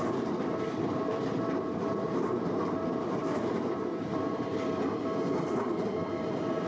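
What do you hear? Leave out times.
Commuter train running over the level crossing: a steady rumble of wheels on rail with scattered clicks and a steady tone above it.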